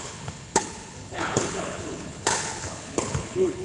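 Four sharp, echoing impacts spaced a second or two apart: badminton racket strikes on shuttlecocks and footwork on a wooden court floor during a coached drill. A short spoken 'good' comes near the end.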